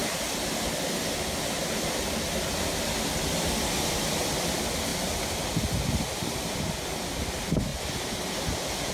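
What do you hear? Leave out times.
Strong storm wind rushing through trees, heard as a steady noise.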